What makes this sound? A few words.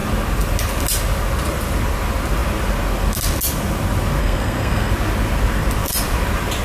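cat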